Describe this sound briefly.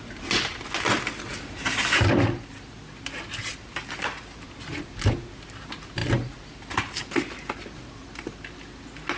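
Kitchen handling sounds: raw webfoot octopus being unwrapped from its plastic supermarket tray and tipped into a plastic colander in a stainless steel sink. Scattered clicks and knocks.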